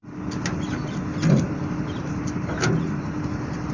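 A steel wheeled material cart rumbling and rattling over a rough concrete roof, with several sharp metallic clanks; the loudest knock comes about one and a half seconds in. A steady low hum runs underneath.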